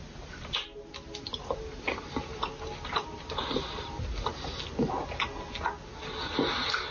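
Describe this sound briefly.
Close-miked eating sounds: a metal fork clicking and scraping against a ceramic bowl while picking up egg noodles, with chewing and mouth noises, in irregular short taps.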